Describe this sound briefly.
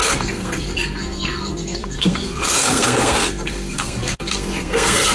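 A man loudly slurping noodles in bursts.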